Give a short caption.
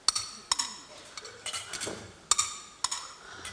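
Matkot paddles striking a ball back and forth.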